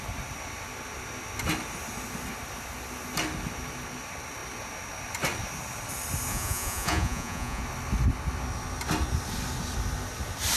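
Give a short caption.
Steam tank locomotive SJ 1916 standing with steam up.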